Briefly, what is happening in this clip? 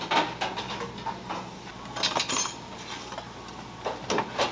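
Dishes and metal utensils clinking and clattering at irregular intervals, over a steady low hum.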